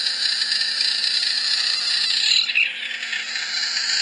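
A frog's distress scream: one long, steady, high-pitched crying sound that does not let up.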